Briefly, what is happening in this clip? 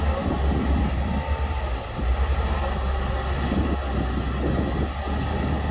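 Shantui crawler bulldozer's diesel engine running under load as it pushes soil with its blade.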